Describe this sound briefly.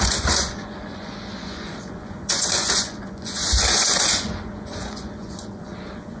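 Chef's knife cutting through thin, crisp-baked pizzas on a parchment-lined baking tray: several short bouts of faint crunching and clicking as the blade goes through the crust.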